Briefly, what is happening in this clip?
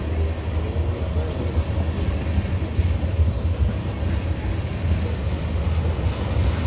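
Ethanol tank-car train rolling past at speed: a steady heavy rumble of steel wheels on rail with a rhythmic clickety-clack.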